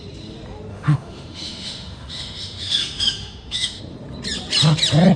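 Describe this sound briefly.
Two dogs play-fighting, giving short growls and snarls in a few spells.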